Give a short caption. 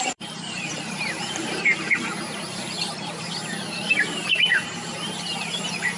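Red-whiskered bulbul calling.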